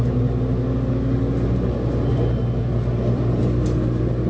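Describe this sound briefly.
JR Kyushu 811-series electric train pulling away from a station, heard from inside the car: a steady low hum.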